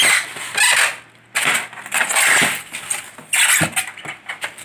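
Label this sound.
styrofoam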